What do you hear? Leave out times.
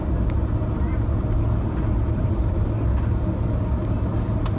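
Cabin noise inside an Airbus A330-200 taxiing, with the steady low rumble and hum of its Pratt & Whitney PW4000 engines at taxi power. Scattered faint clicks run through it.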